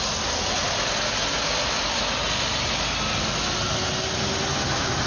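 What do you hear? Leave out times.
Articulated bulk cement tanker lorry pulling away and driving past: a steady rushing noise of diesel engine and tyres.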